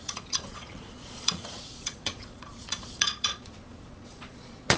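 A spoon stirring and clinking in a glass measuring cup of soapy water, with light knocks of a plastic bottle and a glass jar handled on the counter. The loudest knock comes about four and a half seconds in.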